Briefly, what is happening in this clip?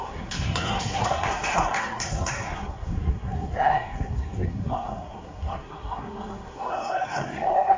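Indistinct voices calling and shouting during football play, with a few sharp thuds of a football being kicked.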